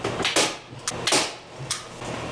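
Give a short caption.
Hand staple gun driving staples through automotive carpet into a wooden tabletop.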